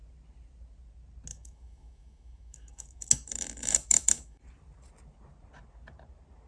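Metal tweezers clicking and scratching against the toothpick stick of a miniature chocolate-dipped candy apple: a tight cluster of sharp clicks about three seconds in, then a few fainter ticks.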